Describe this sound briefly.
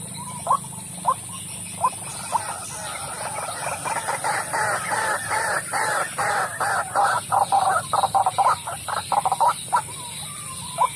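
White-breasted waterhens calling.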